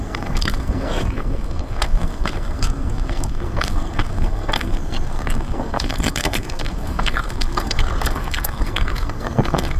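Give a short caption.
Close-miked eating of snails in chili sauce: many sharp clicks and scrapes of the shells in the fingers and at the mouth, with biting and chewing, over a low rumble of wind on the microphone.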